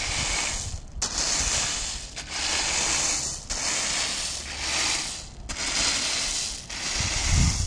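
Wooden rake dragged through a layer of in-shell hazelnuts on a tarp, the nuts rattling in repeated strokes about every second and a half as they are turned to dry.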